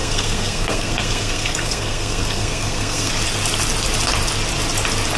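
Flattened, cornflour-coated potato pieces deep-frying in hot oil in a steel pan: a steady sizzle with scattered small pops and crackles.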